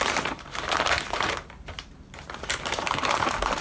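Model rocket kit packaging crinkling and rustling as the parts are handled, in irregular bursts with a short pause near the middle.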